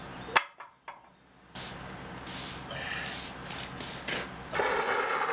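Push broom sweeping sawdust on concrete in repeated scratchy strokes, after a sharp knock about half a second in; the strokes grow louder near the end.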